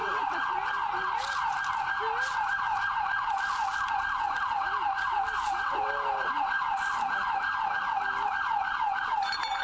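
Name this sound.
siren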